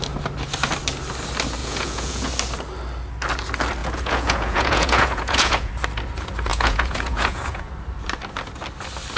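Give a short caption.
Brown masking paper rustling and crinkling in irregular bursts as it is smoothed flat by hand and lifted over a car body panel, over the steady low hum of a shop fan.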